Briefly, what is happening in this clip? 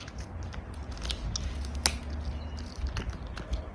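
Small dog chewing a dried fish treat: faint, irregular crunches and clicks of teeth on the hard treat.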